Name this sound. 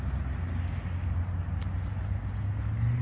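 engine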